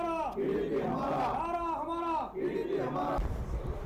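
A group of men shouting a slogan in unison, the same short call repeated about every two seconds.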